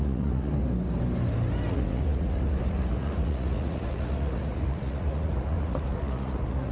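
Steady city street traffic noise: passing cars running with a continuous low rumble.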